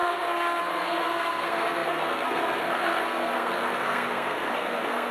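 Race cars running practice laps on the circuit: several engine notes at once, blending into a loud, steady sound whose pitch slides slightly as the cars come and go.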